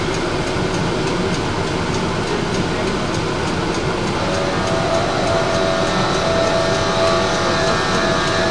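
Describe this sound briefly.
Tram running on its rails: a steady rumble from the wheels and motors.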